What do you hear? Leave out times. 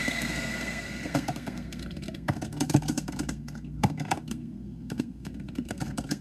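Typing on a keyboard: irregular runs of key clicks as a few short lines of text are written.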